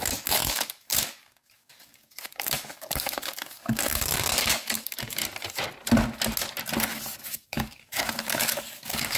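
Wrapping being torn and peeled off a plastic toy capsule by hand, in irregular bursts of rustling and crinkling. There is a short quiet pause about one and a half seconds in and a longer, louder tear around the middle.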